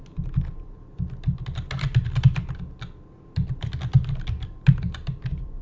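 Typing on a computer keyboard: quick runs of key clicks, with a short pause a little past the middle before the typing resumes.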